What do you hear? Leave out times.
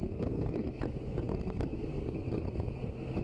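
Wind rushing and buffeting over the microphone of a motorcycle at cruising speed, with the steady drone of a BMW K1600 GTL's inline-six engine underneath.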